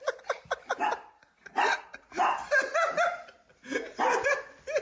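Young men laughing and crying out in short bursts while play-wrestling, with brief gaps between the outbursts.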